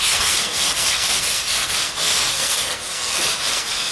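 A damp microfiber towel rubbed back and forth along the edge of a white panel, a hissing swish in repeated strokes about two or three a second. It is wetting the edge before glue goes on.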